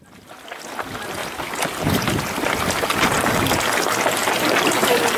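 Hot-spring water sloshing and gurgling in a small geyser's crater, with many small splashes. It fades in after a brief silence and grows louder, with faint voices of onlookers near the end.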